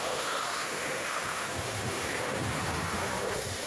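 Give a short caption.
Pressure washer running steadily, its high-pressure water jet hissing as it sprays over a lawn tractor's engine.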